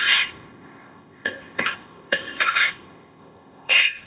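Stainless steel ladle clinking and scraping against a pressure cooker and a steel bowl as cooked mutton is ladled out: a series of sharp metallic clinks, each ringing briefly.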